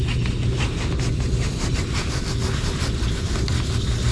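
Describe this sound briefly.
Steady low hum of a bass boat's motor running, with faint quick ticks above it.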